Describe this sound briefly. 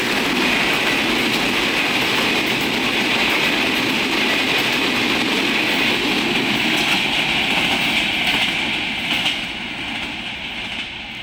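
Diesel-hauled intercity express passenger train passing close at speed.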